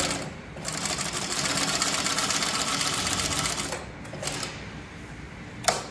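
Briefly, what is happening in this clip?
CowBoy CB6900 cylinder-bed triple-feed industrial sewing machine, driven by a quiet servo positioner motor, stitching through leather with a fast, even stitch rhythm. It sews in three long runs with brief stops between them.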